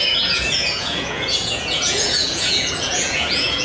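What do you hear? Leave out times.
Caged orange-headed thrushes singing in competition, several at once: a dense, unbroken stream of quick overlapping chirps and whistled phrases.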